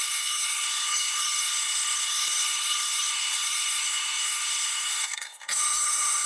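Machine spindle running with a chuck turning an aluminium rod while a turning tool cuts it, a loud steady whine of several high tones over a hiss. Just before five and a half seconds in it drops out briefly and comes back with a higher whistle.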